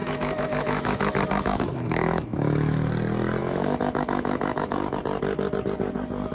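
Supercharged LS V8 in a Mini held at high revs during a tyre-smoking burnout. The revs drop sharply about two seconds in, then climb back up.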